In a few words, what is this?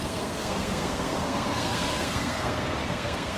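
jet engine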